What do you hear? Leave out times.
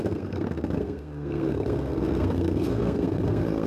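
Two Beyblade Burst spinning tops whirring and grinding as they circle a clear plastic stadium, with repeated sharp clicks as they clash.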